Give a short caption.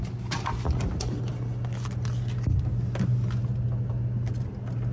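Refrigerator compressor running with a steady low hum, the sealed system newly charged with refrigerant after an evaporator leak repair.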